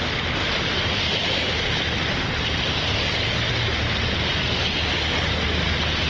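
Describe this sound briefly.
Boat engine running steadily with a low hum, under heavy wind and water noise on the microphone.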